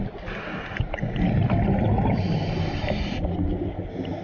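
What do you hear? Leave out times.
A scuba diver breathing underwater through the breathing apparatus.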